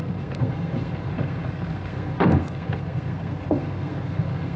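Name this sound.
car door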